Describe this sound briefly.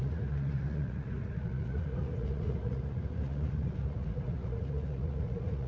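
Metro train running along an elevated track, heard from inside the carriage: a steady rumble of the wheels on the rails under an even motor hum.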